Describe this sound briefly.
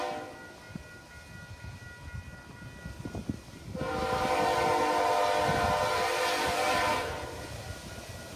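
Approaching freight locomotive's multi-chime air horn sounding for a grade crossing.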